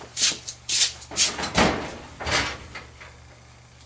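Steel two-door storage cabinet being unlatched and its doors swung open: a series of sharp clicks and metallic knocks from the latch, handles and sheet-metal doors, dying away in the last second.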